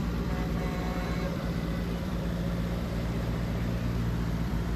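Antique Case farm tractor engine running steadily at low throttle as it rolls past close by, a low, even beat.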